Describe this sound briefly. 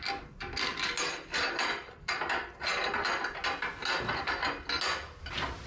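Ratchet spanner clicking in quick runs as nuts are undone on the steel rear-suspension spring bracket of a 7¼-inch gauge locomotive chassis, mixed with clinks of steel parts being handled.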